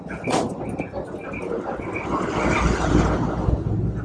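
Caged Japanese quail giving a string of short, high peeps, with a sharp click about half a second in.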